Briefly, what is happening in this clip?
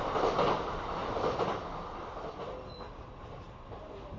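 An electric local train running on the rails.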